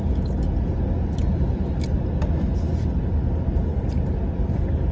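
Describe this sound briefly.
Steady low rumble of a car idling, heard from inside the cabin.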